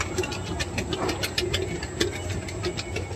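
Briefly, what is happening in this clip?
Commercial bakery dough mixer running, its beater churning biscuit dough as flour is mixed in: a steady motor hum with rapid, irregular clicking and rattling.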